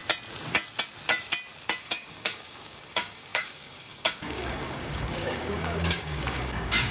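A metal spatula strikes and scrapes a flat iron griddle about a dozen times in quick, uneven succession, over the sizzle of quail eggs frying. From about halfway through, the strikes stop and a steady low hum with background noise takes over.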